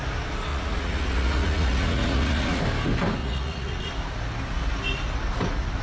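Deep, steady rumbling inside a shopping mall shaking in a magnitude 6.3 earthquake, mixed with crowd commotion. A sharp bang comes about three seconds in and another near the end.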